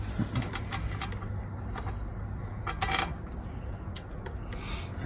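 Light metallic clicks and clinks as bolts and the U-joint strap are fitted by hand at the driveshaft's rear differential yoke. The clicks come scattered, with a small cluster about two and a half seconds in.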